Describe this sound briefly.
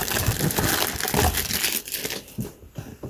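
Wrapping crinkling and tearing as a cardboard box of baseball trading cards is opened.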